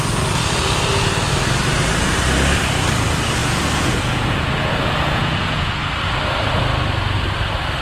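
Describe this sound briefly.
Motorcycle engine running at low speed as the bike rides through city traffic, a steady low rumble.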